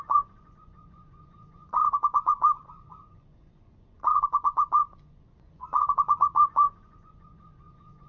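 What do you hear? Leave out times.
Zebra dove (perkutut) cooing.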